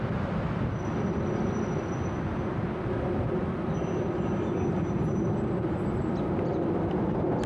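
Steady rumble of urban road traffic with a low hum running through it. Two thin, faint high squeals each last a couple of seconds, and a short sharp click comes near the end.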